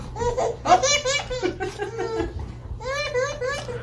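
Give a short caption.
A baby laughing, in several short bursts of quick repeated laughs.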